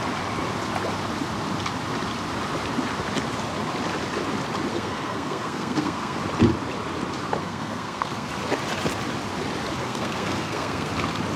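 Choppy lake water sloshing and lapping against a boat ramp, floating dock and boat hull: a steady rushing wash with small splashes and knocks, and one louder thump about six and a half seconds in.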